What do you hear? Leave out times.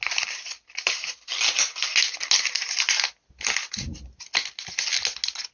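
A sheet of green origami paper crinkling and rustling in quick irregular bursts as fingers fold and press its creases, shaping it into a box.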